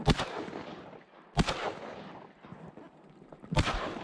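Shotgun fired three times at ducks taking off, about a second and a half and then two seconds apart. Each shot is a sharp crack followed by a short echo. The last shot empties the gun.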